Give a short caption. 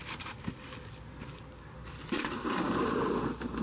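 Wooden stick tamping and working wet concrete down around wooden posts in a post hole.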